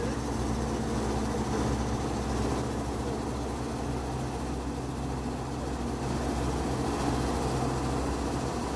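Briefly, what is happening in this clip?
Compact excavator's diesel engine running steadily while the boom and bucket with thumb are worked.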